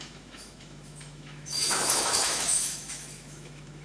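Plastic measuring spoon scraping through powdered peanut butter in its jar and tipping it into a blender cup of ice: one soft, rustling scrape lasting about a second, starting near the middle.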